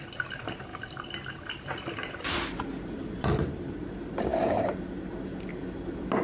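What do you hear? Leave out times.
Washing up at a kitchen sink: ceramic mugs knocking against the sink and counter, with short runs of tap water and scattered sharp clunks.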